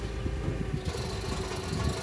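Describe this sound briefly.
Forklift engine running steadily, its pitch rising briefly a couple of times as the forklift inches a hydraulic cylinder into place.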